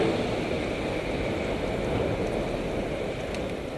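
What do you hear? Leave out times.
Wind rushing over the microphone of a bicycle-mounted camera moving through city traffic.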